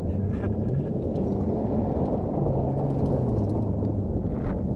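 Toyota Tacoma i-FORCE MAX hybrid's 2.4-litre four-cylinder engine running as the pickup drives fast over loose dirt and gravel. Its note rises about two seconds in and then falls, over steady tyre and gravel noise.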